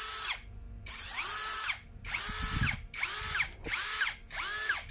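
Toyoko cordless brushless drill-driver run unloaded in short trigger pulls: about seven bursts of motor whine, each rising in pitch as the motor spins up, holding steady, then cutting off. It runs smoothly.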